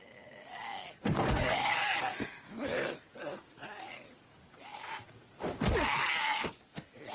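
A zombie growling and snarling in two loud rough outbursts, each opening with a heavy thud, with quieter gurgling growls between them.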